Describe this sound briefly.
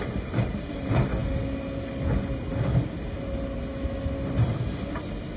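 Kobelco SK140 hydraulic excavator's diesel engine running under load while digging rock, a steady hum with irregular clanks and knocks of the bucket against stone.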